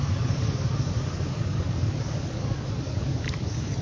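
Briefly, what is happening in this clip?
Steady low rumble with a hiss over it, broken by a couple of faint sharp ticks.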